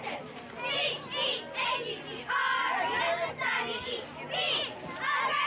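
Youth football crowd on the sidelines, spectators and young players shouting and cheering during a play, many voices overlapping. The voices swell loudest about two and a half seconds in and again near the end.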